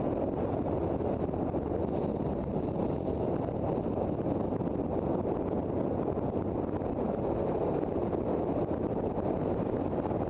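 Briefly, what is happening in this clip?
Steady wind rush on the microphone of a Honda CB400 Super Bol d'Or motorcycle riding at an even speed, with its inline-four engine running underneath.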